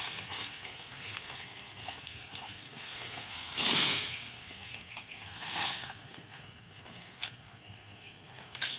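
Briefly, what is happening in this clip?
Steady high-pitched drone of insects.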